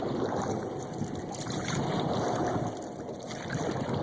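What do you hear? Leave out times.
Kayak on a lake: water splashing and lapping around the hull as the paddle dips in stroke after stroke.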